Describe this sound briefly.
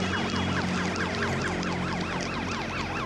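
A dense chorus of rapid, repeated rising-and-falling chirps from many birds, over low sustained tones.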